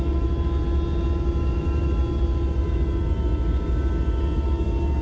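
Aircraft engine noise heard from inside the cabin in flight: a loud, steady deep rumble with several steady whining tones above it.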